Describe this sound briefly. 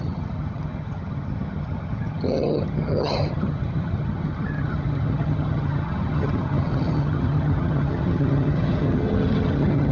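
Low rumble of an approaching diesel freight train, growing steadily louder as the locomotives draw closer.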